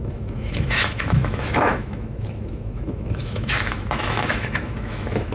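A large picture book's paper page being handled and turned, with a few soft swishes and rustles of paper.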